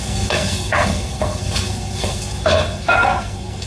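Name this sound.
stirring spatula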